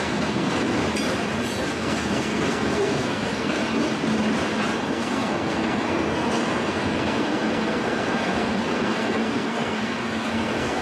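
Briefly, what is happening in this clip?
Loaded covered hopper cars of a freight grain train rolling past, their steel wheels clattering over the rail joints in a steady, continuous rumble.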